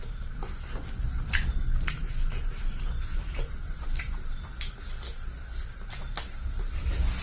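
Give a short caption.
Close-miked eating sounds: fingers working through rice and fish curry, and chewing with scattered wet mouth clicks.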